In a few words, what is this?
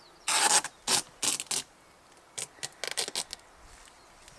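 adhesive tape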